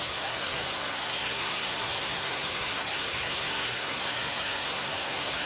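Live steam escaping from a leaking high-pressure steam main: a loud, steady hiss that does not let up.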